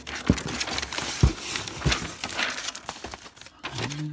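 Tissue paper rustling and crinkling as hands fold it back inside a cardboard box, with three soft thumps in the first two seconds.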